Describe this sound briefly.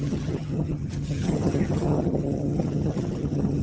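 Wind buffeting the microphone in a steady low rumble, over small waves lapping at the shore.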